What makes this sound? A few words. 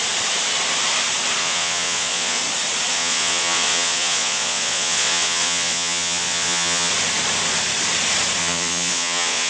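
waterfall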